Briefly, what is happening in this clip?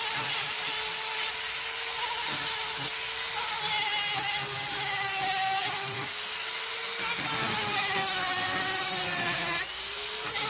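Flexible-shaft rotary tool with a sanding disc whining steadily as it sands a wood carving, its pitch wavering slightly as the disc is pressed into the wood.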